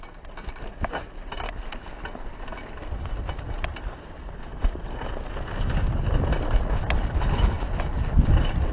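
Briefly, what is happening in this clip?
Mountain bike ridden over a rough dirt track.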